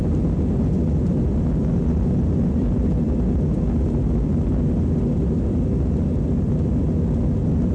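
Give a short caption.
Airbus A320 jet engines and runway rumble heard from inside the passenger cabin during the takeoff roll.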